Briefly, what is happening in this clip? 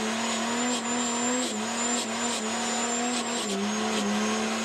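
A turbocharged RB30 straight-six in a VL Turbo Commodore, held at steady revs.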